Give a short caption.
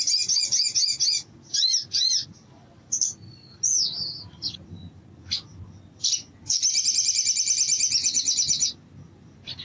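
Male olive-backed sunbird singing in a cage.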